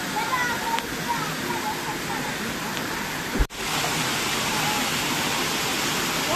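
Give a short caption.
Swimming-pool ambience: a steady rush and splash of water with children's voices in the background.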